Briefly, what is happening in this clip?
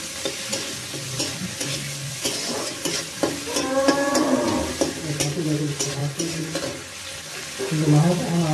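Chopped onions, tomatoes and chillies sizzling in hot oil in a wok, stirred with a steel spatula that scrapes and taps against the pan over and over.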